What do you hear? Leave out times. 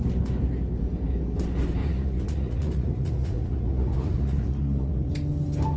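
Class 172 Turbostar diesel multiple unit heard from inside the carriage: its underfloor MTU diesel engine and ZF transmission give a deep, loud steady drone under power.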